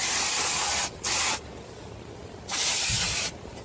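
Aerosol brake parts cleaner hissing from the can in three bursts (about a second, a short half-second, then most of a second), sprayed onto an assembled front brake rotor and caliper to dissolve grease off them.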